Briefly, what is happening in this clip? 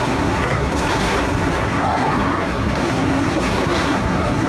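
Steady rush of a fast-flowing river, with small waves washing against a sandy shore.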